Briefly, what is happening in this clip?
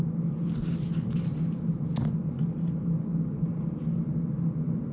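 Steady low hum.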